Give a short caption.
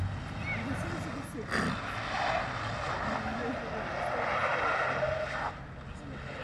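Mercedes W203 C-Class estate's 2.2 CDI four-cylinder diesel driven sideways while drifting.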